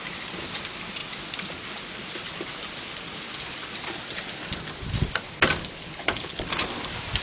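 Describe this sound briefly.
Hail coming down hard.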